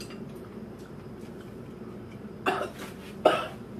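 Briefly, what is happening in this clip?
A woman coughing.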